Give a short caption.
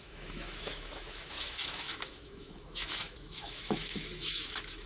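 Pages of a large hardbound book printed on heavy uncoated paper (Munken Pure 120 g/m²) being turned by hand: a string of short, irregular paper swishes and rustles.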